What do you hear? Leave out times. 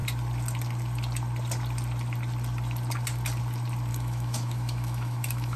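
Cubed potatoes frying in butter and olive oil in a nonstick pan, a steady sizzle with many small crackles and spits. A steady low hum runs underneath.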